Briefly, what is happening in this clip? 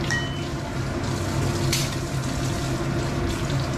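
Vegetable fritter batter deep-frying in hot oil in a wok: a steady sizzle over a low hum, with a few sharp taps and scrapes of a spatula against the wok.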